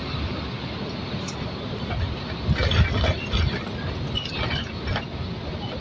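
Hino truck's diesel engine running and road noise heard from inside the cab while driving, with a cluster of light clicks and rattles about halfway through.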